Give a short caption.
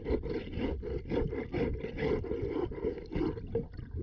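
Muffled underwater noise from a submerged camera: a steady low rumble of water, broken by knocks and scrapes and by stretches of higher hissing and bubbling as it moves along the hull.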